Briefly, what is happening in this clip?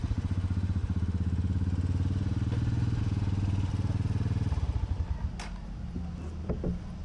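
Motorcycle engine running at low speed, heard close up from the rider's seat.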